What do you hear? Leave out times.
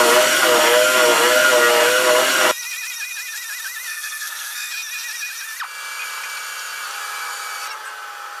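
Handheld grinder grinding steel on a skidder grapple's welded eyelet, the motor's pitch wavering under load.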